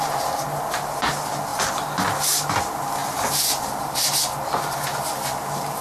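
Thick braided rope being handled and drawn through a knot by hand: scattered soft rubbing swishes and light clicks, with a few between one and four seconds in, over a steady low hum.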